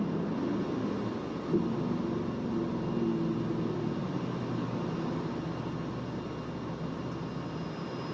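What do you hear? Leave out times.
Flight-deck noise of a Boeing 737-300 freighter taking off and climbing out: a steady rush of air and CFM56 jet engine noise.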